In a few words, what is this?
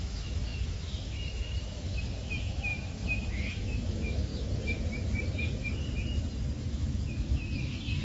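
bird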